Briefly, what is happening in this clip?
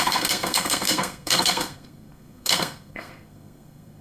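Typewriter being typed on in quick runs of keystrokes with short pauses between them.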